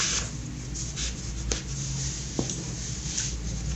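Soft scratching and rustling of yarn and a sewing needle being drawn through a crocheted amigurumi toy and its stuffing, with a couple of light clicks.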